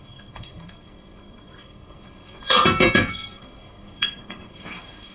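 Kitchen utensils clinking against cookware: a quick cluster of ringing clinks about two and a half seconds in, then a single lighter tap.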